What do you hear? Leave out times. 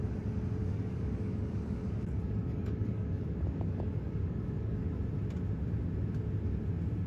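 Steady low roar of a Boeing 787-9 airliner cabin in flight, with a faint steady hum and a few faint clicks.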